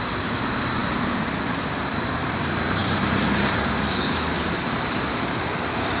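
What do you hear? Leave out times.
Automatic rollover car wash running: a steady rush from its rotating brushes and water spray, with a constant high whine.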